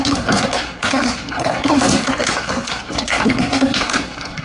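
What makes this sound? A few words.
ice cubes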